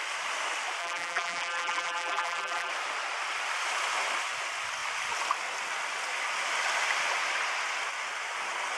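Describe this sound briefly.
Small waves washing onto a sandy shore, a steady rushing hiss that swells and eases slowly.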